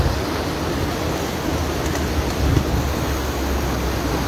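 Steady rushing of shallow flowing river water and wind on the microphone, with a few soft splashes as a man wading in the stream gathers in a cast net.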